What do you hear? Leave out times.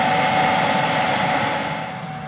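Gleaner S68 combine, with its AGCO Power 8.4-litre six-cylinder engine, running while it harvests corn.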